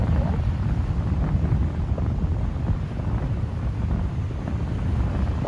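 Strong wind buffeting the phone's microphone in an uneven low rumble, over the wash of waves breaking on the beach.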